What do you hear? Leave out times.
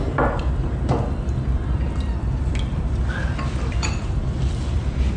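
Metal spoons and a steel ladle clinking lightly against ceramic soup bowls, a few scattered clinks over a low steady hum.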